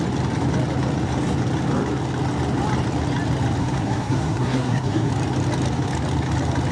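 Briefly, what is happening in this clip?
Drag race cars' engines idling at the starting line: a loud, steady idle that holds one pitch, with no revving.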